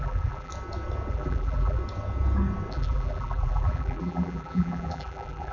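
Computer mouse clicking: a few short sharp clicks, some in quick pairs, about every second or two, over a faint low rumble and a thin steady hum.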